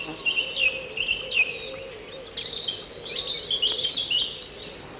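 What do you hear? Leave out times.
Tits calling.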